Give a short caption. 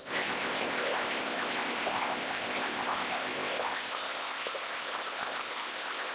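Outdoor ambience cut together from separate recordings.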